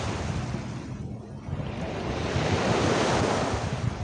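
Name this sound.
ocean waves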